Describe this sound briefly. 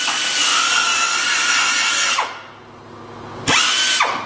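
Pneumatic belt sander running at full speed with a steady high whine and air hiss, grinding away a steel sill flange.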